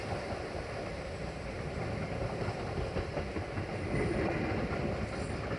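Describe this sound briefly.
A train approaching, its running noise growing gradually louder.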